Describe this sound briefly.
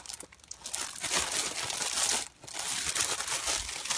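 Plastic bags and bubble wrap crinkling and rustling in irregular spells with short pauses between, as wrapped parts are handled and unwrapped.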